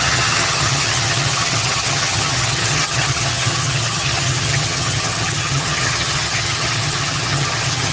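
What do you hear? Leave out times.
Slices of raw taro root frying in hot mustard oil in a steel kadai.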